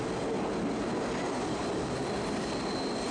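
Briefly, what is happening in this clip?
R62A subway train approaching out of the tunnel and pulling into an underground station along the platform: a loud, steady rumble of steel wheels on rail.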